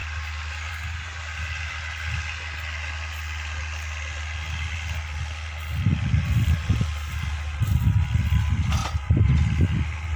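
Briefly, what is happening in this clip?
Distant tractor engine running steadily while ploughing the field.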